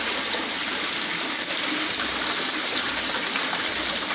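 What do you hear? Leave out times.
Water splashing and trickling steadily as several small waterfalls pour off the ledges of an artificial rockery (hòn non bộ) into its pool.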